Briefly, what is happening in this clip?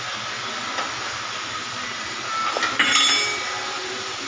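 Steel tools and parts clinking in a workshop: a few sharp metallic taps.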